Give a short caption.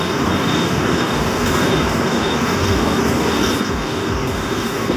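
Yanmar ViO55 mini excavator's diesel engine running steadily under load as the machine works its way down off a truck bed.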